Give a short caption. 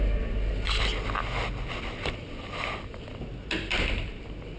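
Scattered clicks and knocks.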